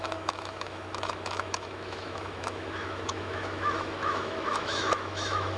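Small clicks of a Phillips screwdriver working the screws of a laptop's back panel. From about three and a half seconds in, a bird gives a quick run of about eight short calls, over a steady low hum.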